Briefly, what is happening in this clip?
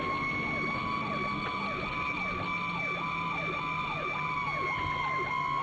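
Fire squad vehicle's siren wailing, holding a high pitch that drifts slowly up and down.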